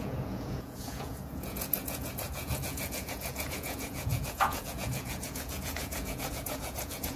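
Oven-baked carrot being rubbed over the fine side of a flat stainless-steel grater, a quiet rasping scrape with quick, even strokes.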